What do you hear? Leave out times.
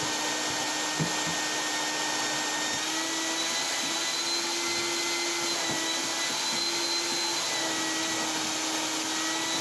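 Shop vacuum running steadily with an even motor whine.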